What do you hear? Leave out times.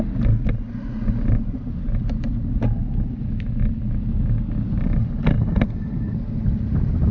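Wind buffeting the microphone of a handlebar-mounted camera on a moving bicycle, with a low rumble of tyres on paving and asphalt that grows louder as the bike picks up speed. Frequent short knocks and rattles from bumps in the surface run through it.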